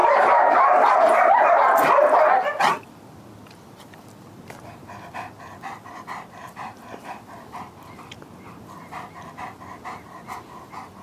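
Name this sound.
dog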